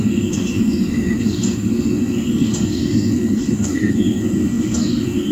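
Webasto diesel parking heater running steadily through its start-up, a low even rumble from its burner and combustion-air fan. Over it, a bird repeats a short chirping call about once a second.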